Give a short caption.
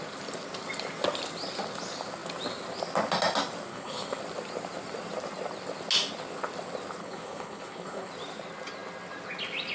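Water at a rolling boil in a stainless steel pot, a steady bubbling hiss. Over it come scattered sharp metallic clinks and taps as spaghetti is put in and worked around with tongs against the pot.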